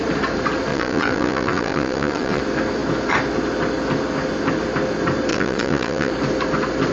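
Treadmill running with a steady motor hum, overlaid by light irregular ticking and two sharper clicks, at about one second and three seconds in.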